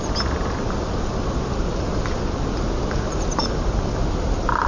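Wild birds in winter forest: faint, high tit calls about half a second and three and a half seconds in, then a short, fast rattling call about four and a half seconds in, all over steady background noise.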